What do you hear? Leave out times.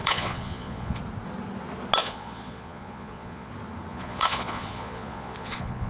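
Softball bat striking pitched softballs.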